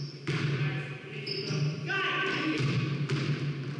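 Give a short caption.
Basketball bouncing and sneakers squeaking in many short, high chirps on a hardwood gym floor during a running game, with players' indistinct voices, all echoing in a large gym over a steady low hum.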